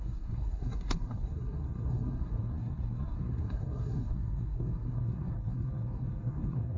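Steady low cabin rumble of a 2006 Infiniti M35 driving on the road, with a few sharp clicks about a second in.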